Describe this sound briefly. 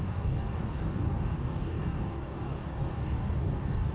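Motorbike running steadily along the road, with a continuous low engine rumble and road noise.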